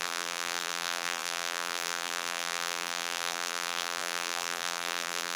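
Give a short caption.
Shallow creek water running steadily over rocks, a continuous rushing and babbling.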